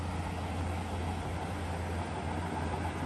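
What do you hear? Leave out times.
Heavy diesel engine of earthmoving machinery running steadily: a loud, continuous deep drone with mechanical noise above it.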